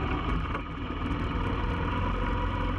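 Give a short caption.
1995 Honda Foreman 400 ATV's single-cylinder four-stroke engine idling.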